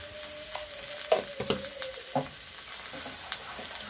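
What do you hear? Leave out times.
Potato wedges sizzling and crackling in hot oil in a kadai, with scattered pops of spitting oil.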